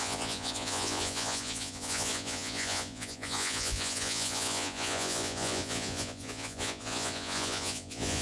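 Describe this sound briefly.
Plastic packaging crinkling and rustling as a diamond painting kit and its bagged drills are handled, with louder crackles now and then.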